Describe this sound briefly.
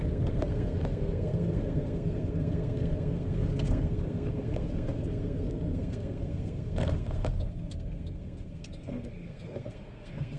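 Engine and road rumble inside the cab of a moving Fiat Scudo van.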